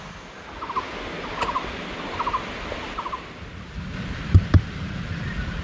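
Two sharp chops of a machete into a wooden stick, a fifth of a second apart, about four and a half seconds in. Before them a short rattling call of three or four quick clicks repeats four times, each group under a second apart.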